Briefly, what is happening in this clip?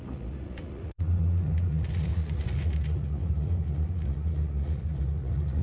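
Steady low rumble of a moving road vehicle heard from inside its cabin, engine and road noise.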